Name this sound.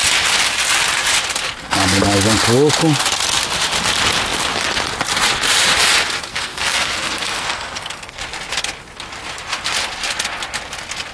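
tint film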